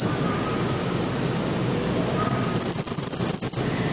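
Straight razor scraping through beard stubble: faint, crisp rasping strokes, one just after the start and a quick run of short strokes in the last second and a half.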